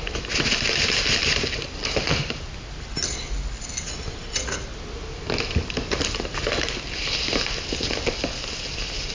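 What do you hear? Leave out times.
Crinkling of a plastic packet of loose Thai tea as it is unrolled and handled, with scattered light clicks of a small metal tea infuser set on a plate.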